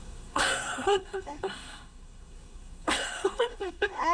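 A baby about four and a half months old vocalizing in two short bursts of high, wavering babble whose pitch bends up and down, about half a second in and again about three seconds in.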